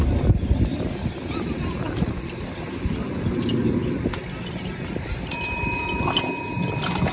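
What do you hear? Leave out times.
Wind buffeting the microphone as a steady low rumble.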